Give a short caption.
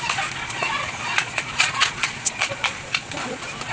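A rapid run of sharp cracks and snaps of bamboo twigs and dry leaves as a cut bamboo pole is pulled out through a bamboo clump.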